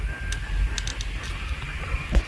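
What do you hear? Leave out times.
Small plastic clicks and rustling from a mirror turn-signal lamp and its wiring connector being handled and fitted.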